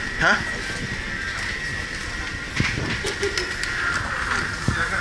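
Supermarket background: a low murmur of shoppers with scattered small clicks and a faint steady high whine, broken just under half a second in by one short, questioning 'hah?'.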